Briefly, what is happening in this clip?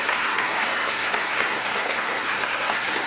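Theatre audience applauding.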